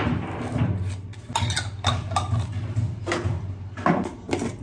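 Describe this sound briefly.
Kitchen clatter while cooking: metal utensils knocking and clinking against a pan and dishes in an irregular string of sharp knocks.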